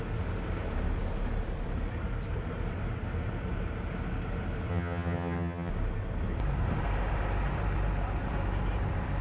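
Steady low rumble of a sportfishing boat's engines under way, mixed with wind and rushing sea water, with a faint click about six and a half seconds in.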